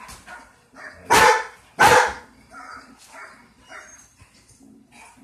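A large dog barks twice, loudly and sharply, about a second and a half and one and a half seconds in, followed by fainter, shorter sounds.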